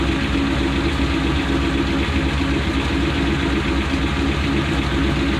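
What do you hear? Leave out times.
Car engine idling steadily, heard from underneath the car close to the exhaust pipe.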